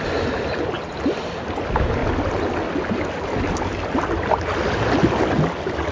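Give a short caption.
Fast, shallow river water rushing over a rocky bed: a steady wash of flowing current.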